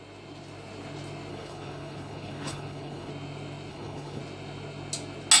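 Steady low hum of a kitchen appliance or fan, with a faint click midway and one sharp clatter near the end, as a utensil knocks against a metal saucepan on the stove.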